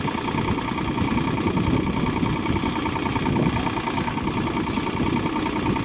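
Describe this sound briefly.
Diesel engine of a John Deere 35D compact excavator running steadily while the arm and bucket are moved, with a faint steady whine over the engine noise.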